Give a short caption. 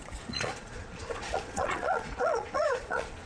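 Two-week-old rough collie puppies whimpering: a quick run of four or five short cries that rise and fall in pitch.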